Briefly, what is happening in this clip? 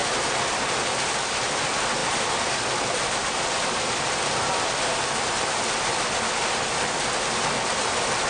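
Artificial waterfall: a single column of water pouring from a concrete spout and splashing into a pool, a steady rushing that does not change.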